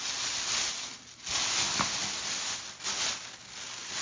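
A thin plastic shopping bag full of kitchen scraps crinkling and rustling in several bursts as hands pull it open and dig into it, with one sharp snap about halfway through.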